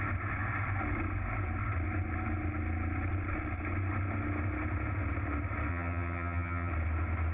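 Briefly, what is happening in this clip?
Racing kart engine running hard, heard close up from the kart itself. It runs steadily throughout, its pitch shifting a little as the kart is driven around the track.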